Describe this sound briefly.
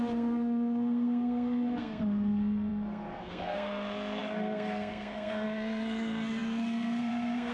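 Classic racing cars at full throttle on a hillclimb, the engines revving up through the gears: the pitch climbs again and again and drops at each upshift.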